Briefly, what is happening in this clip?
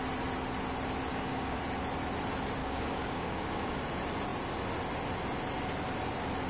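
MAN B&W auxiliary diesel generator engine running loud and steady while its speed is raised toward the overspeed trip.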